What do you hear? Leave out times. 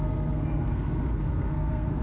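Airbus A220's Pratt & Whitney PW1500G geared turbofan engines at climb power, heard inside the cabin: a steady, loud, deep drone with two unchanging tones held above it.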